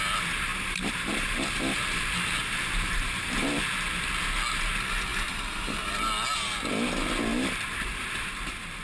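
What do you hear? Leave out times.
Dirt bike engine heard from a camera mounted on the bike, its note rising and falling irregularly as the rider works the throttle over a rough trail.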